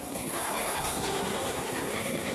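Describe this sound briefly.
O gauge model train, a Gresley A3 locomotive hauling a rake of coaches, running along garden-railway track with the steady rolling clatter of its wheels on the rails.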